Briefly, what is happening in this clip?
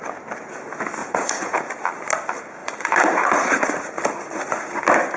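A small cardboard box being handled and cut open with a pocket knife.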